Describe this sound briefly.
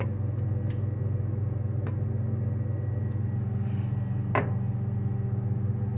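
Steady low mechanical hum in a small tiled room, with a few light clicks and taps.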